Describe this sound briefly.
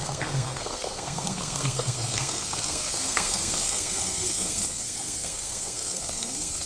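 Stuffed moong dal kachuri deep-frying in hot refined oil in a steel kadai: a steady, even sizzle with scattered small crackles.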